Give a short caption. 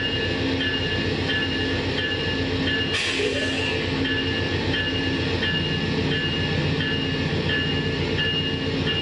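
Amtrak diesel-hauled passenger train moving slowly past, its locomotive engine running steadily.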